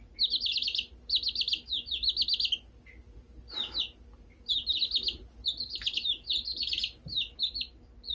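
Thirteen-day-old chicks twittering in quick, high, trilled calls that come in short runs, with a lull about halfway through. This twittering, which replaces single peeps, is the 'singing' that chicks take up at about two weeks old.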